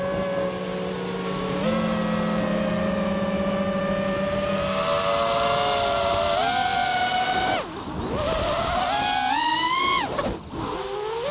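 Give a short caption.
FPV racing quadcopter's electric motors and propellers whining, the pitch rising and falling with the throttle.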